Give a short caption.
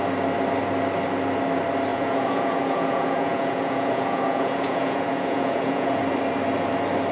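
Steady mechanical hum holding several constant tones.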